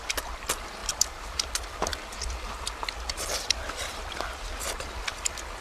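Eating noises: irregular wet lip smacks and chewing clicks, several a second, from people eating fish with their fingers, over a low steady rumble.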